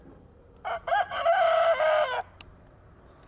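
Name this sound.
rooster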